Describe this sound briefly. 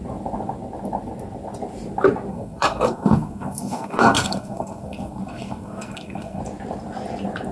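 Hands mixing a watery spice liquid in a bowl, with a few sharp clinks and knocks of the bowl and small vessels against one another and the floor.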